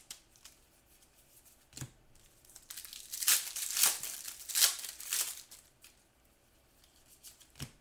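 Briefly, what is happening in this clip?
Trading card pack wrappers being torn open and crinkled in three spells of rustling, with two short knocks in between.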